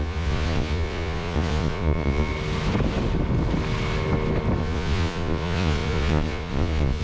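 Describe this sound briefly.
Small wooden motorboat running fast through choppy sea.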